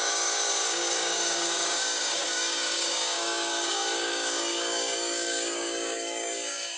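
A small tile saw with a diamond blade runs with a steady, many-toned motor whine as a sugar geode is pressed against the blade. The whine softens about six and a half seconds in.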